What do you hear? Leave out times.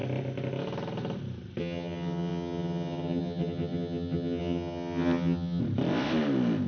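Yamaha Jupiter MX four-valve single-cylinder motorcycle engine, custom-built with a 59.5 mm piston, running and revved again and again in quick throttle blips.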